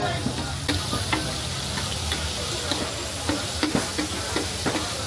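Liver (kaleji) frying on a large flat tawa griddle, sizzling steadily, while a metal spatula scrapes and clacks against the griddle about once or twice a second.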